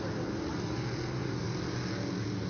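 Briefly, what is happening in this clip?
A field of dirt-track race cars running at speed around the oval: a loud, steady engine drone from the pack of cars.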